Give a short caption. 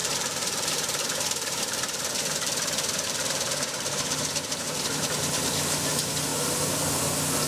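Combine harvesters running at work: first a Massey Ferguson 7272 combine harvesting.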